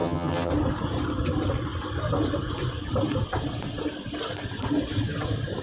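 Background ambience recording: a steady wash of noise with scattered clicks and knocks, the sharpest just at the start.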